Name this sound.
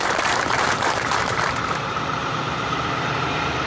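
applause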